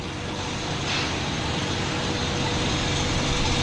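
Street traffic: a motor vehicle's engine and tyre noise growing steadily louder, with a faint steady hum underneath.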